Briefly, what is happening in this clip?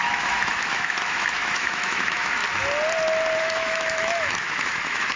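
A large concert audience applauding, a dense steady patter of clapping.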